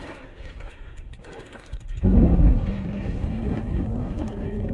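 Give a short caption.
Mountain bike riding a dirt trail.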